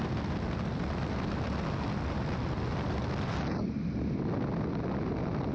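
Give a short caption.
Baby Ace light aircraft in flight, heard from its open cockpit: the engine running steadily under heavy wind buffeting on the microphone.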